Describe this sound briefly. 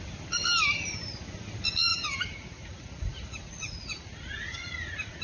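A bird calling repeatedly outdoors.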